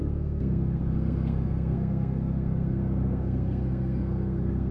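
Steady low machine hum aboard a small pilothouse boat, a droning tone with several pitches stacked together, stepping up slightly in level about half a second in.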